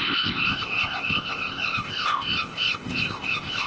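A flock of birds calling: many short chirps that rise and fall in pitch, overlapping in quick succession, thinning out near the end.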